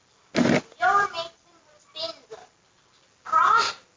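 A few short, high, voice-like calls with bending pitch, in about four separate bursts, the last near the end.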